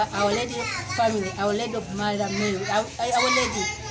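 A woman's voice in a lilting, partly sung delivery, with children's voices behind it.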